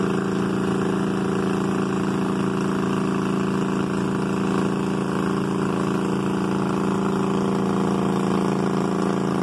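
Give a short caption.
Small engines of riding lawn tractors running steadily while driving through mud.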